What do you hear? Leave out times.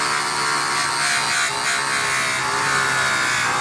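A 15-amp, 6,000 RPM electric rotary polisher spinning a cloth buffing wheel against an aluminum wheel. It runs loud and continuously, and its high whine dips in pitch several times and climbs back.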